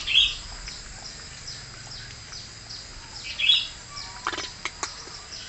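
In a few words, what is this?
bird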